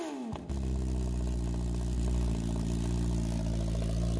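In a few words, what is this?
motorcycle engine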